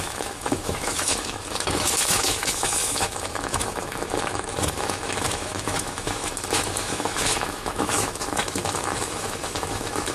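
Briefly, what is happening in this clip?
Creamed spinach bubbling and sizzling in a pot, a steady crackle of small pops.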